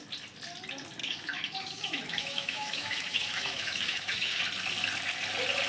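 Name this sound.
frying food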